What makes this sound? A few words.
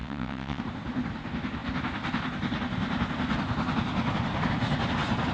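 steam train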